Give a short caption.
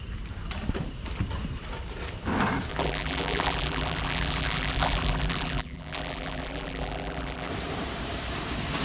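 High-pressure water jet hissing as it sprays down a motorcycle during washing.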